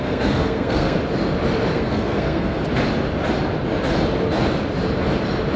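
A 7 train subway train running on the elevated structure overhead: a steady loud rumble with the wheels clacking over rail joints about twice a second.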